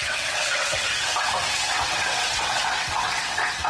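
Hot frying oil being poured from a skillet into a saucepan: a steady, pouring stream.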